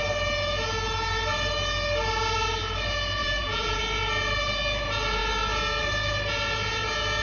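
Several fire engines' two-tone sirens (the German Martinshorn) sounding at the same time, out of step with one another. Each alternates between two pitches about every half second, over a steady low rumble of the trucks' engines.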